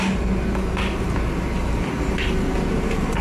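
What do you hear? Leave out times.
Bare feet slapping on tiled stair steps: a scattered, uneven run of light sharp clicks over a steady low hum.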